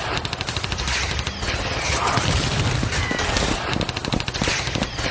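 Sustained rapid automatic gunfire: a dense, unbroken run of closely spaced shots that starts abruptly.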